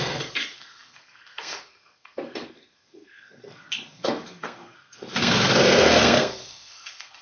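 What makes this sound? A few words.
drill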